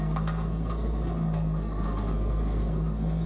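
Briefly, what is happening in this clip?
A heavy machine's engine runs steadily with a low drone, under scattered clicks and rattles.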